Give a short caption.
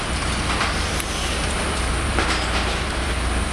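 A hydraulic demolition excavator runs steadily while its grab breaks away brick and concrete, with scattered knocks and crunches of falling masonry.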